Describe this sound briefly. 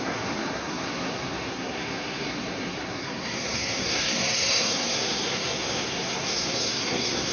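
Robotic TIG (argon arc) welding torch.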